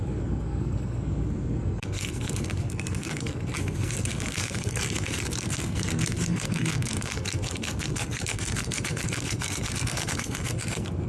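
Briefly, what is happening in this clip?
A plastic packet of seaweed flakes crinkled and shaken out over fried rice.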